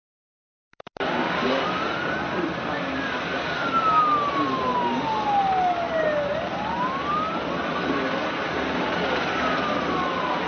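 Emergency vehicle siren wailing, its pitch rising and falling slowly over a steady noisy background. It comes in after about a second of silence at the start.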